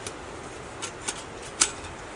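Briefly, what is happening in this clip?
Thin titanium stove panels and a perforated grate clicking and tapping against each other as they are slotted together by hand: a scatter of light ticks.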